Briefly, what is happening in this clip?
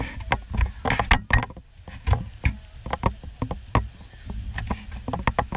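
Rattling clicks and knocks of a small open-sided utility vehicle riding over bumpy ground, over a steady low rumble.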